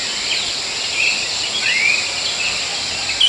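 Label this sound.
insects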